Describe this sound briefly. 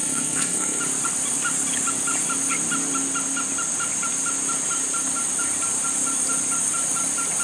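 Swamp ambience.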